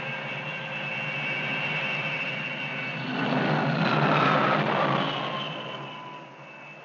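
Jet engines whining on an aircraft carrier's flight deck. About halfway through, a jet passes close: its noise swells and its pitch falls, then it fades away.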